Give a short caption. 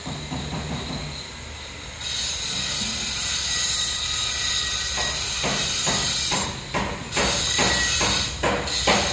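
Woven plastic sacks rustling and crinkling as they are handled close up.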